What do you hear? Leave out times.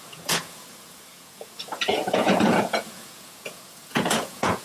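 Kitchen utensils and dishes clinking and knocking at a sink: a series of separate sharp clicks.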